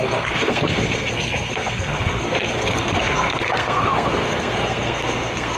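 Water lapping and sloshing against a small outrigger boat's hull and bamboo float, with a few light knocks.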